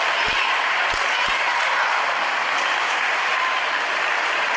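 Audience applauding steadily at the end of a synchronised swimming routine.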